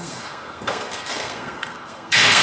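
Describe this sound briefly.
A weightlifter's forceful exhalations under a loaded barbell during front squats.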